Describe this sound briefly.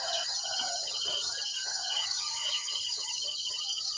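Roosters crowing again and again, several crows overlapping in places, over a steady chorus of crickets with a high, fast-pulsing trill.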